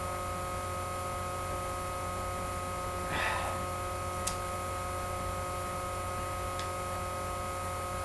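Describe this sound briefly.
Steady electrical hum and buzz on the recording, with a few faint fabric rustles and a short soft thump as a T-shirt is pulled off and handled.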